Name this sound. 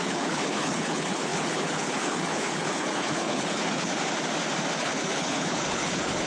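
rapids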